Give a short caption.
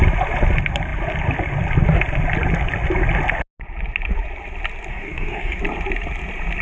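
Muffled underwater sound from a submerged camera among snorkellers: a steady rush of water with gurgling. It breaks off abruptly a few times, where the footage is cut.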